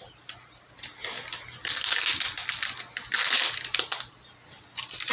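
Foil wrapper of a 2020 Panini Rookies & Stars trading-card pack being torn open by hand, crinkling in short bursts from about a second in, loudest about two seconds in and again about three and a half seconds in.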